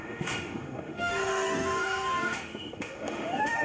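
Firecrackers banging here and there amid New Year's Eve noise, with a steady horn blast about a second in that lasts over a second, and rising whistles near the end.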